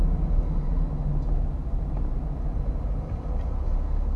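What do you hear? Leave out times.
Car driving in town heard from inside the cabin through a dashcam: a steady low engine and road rumble.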